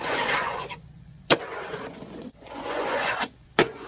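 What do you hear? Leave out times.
Tech Deck fingerboard rolling up and down small ramps.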